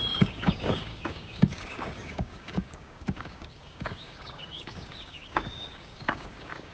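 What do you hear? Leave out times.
Sparse footsteps and a horse's hoof steps on dirt, heard as scattered soft knocks, with faint bird chirps here and there.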